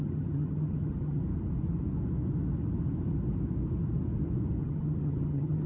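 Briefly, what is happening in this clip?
Steady cabin noise of a Boeing 737-800 on approach, heard from a window seat: a loud, even rumble of airflow and the CFM56 engines, with no distinct events.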